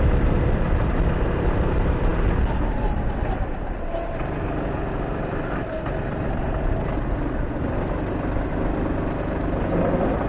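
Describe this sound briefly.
Racing kart's engine running at speed on track, its pitch falling and rising again several times as the revs drop into corners and build back up on the straights.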